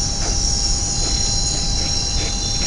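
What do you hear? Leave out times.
Chorus of crickets and other insects: dense, steady, high-pitched trilling, with a fainter steady lower tone and scattered soft ticks.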